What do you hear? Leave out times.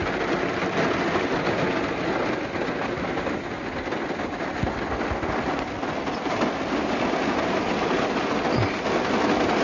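Heavy rain falling on the metal roof of a Peugeot Partner microcamper van, heard from inside the cabin.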